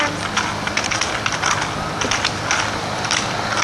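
Children's plastic roller skates rolling on a concrete driveway, their wheels clattering in irregular clicks several times a second.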